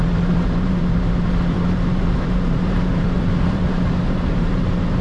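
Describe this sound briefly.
Cabin sound of a 1992 Volvo 940's naturally aspirated 2.3-litre eight-valve four-cylinder engine, a steady drone at high revs as the car accelerates through about 160 to 167 km/h, under heavy wind and tyre noise.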